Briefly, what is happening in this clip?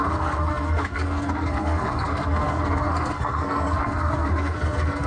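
Fishing vessel's engine running with a steady drone, under a steady rushing noise of wind and sea.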